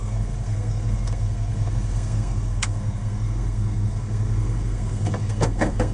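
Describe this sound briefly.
1972 Plymouth Duster's 318 V8 running steadily at low speed, heard from inside the cabin.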